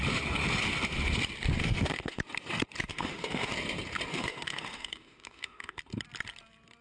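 Small plane crashing, heard from inside the cockpit: a loud rush of noise broken by a rapid string of cracks and bangs that thin out and fade after about five seconds.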